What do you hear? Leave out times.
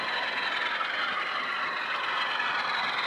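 Model diesel trains running on a model railway layout: a steady mechanical running hum.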